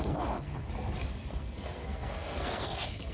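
Handling noise from a fabric backpack being rummaged: irregular rustling, a short hiss about two and a half seconds in, and a sharp click near the end.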